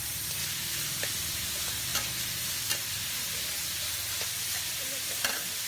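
Beef pieces sizzling in a hot metal wok as a metal spatula stirs them, with a few sharp clinks of the spatula against the pan.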